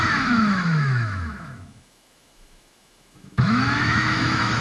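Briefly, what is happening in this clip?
Electric motor of a cardboard shredder running steadily.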